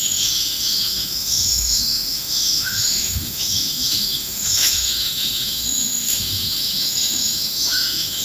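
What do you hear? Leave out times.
A dense chorus of insects chirring and trilling at a high pitch, steady and pulsing throughout.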